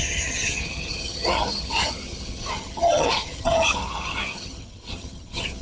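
Metal ladle stirring beef liver and ghee in an aluminium pot, a few short scrapes and knocks over a faint hiss in the first second or so.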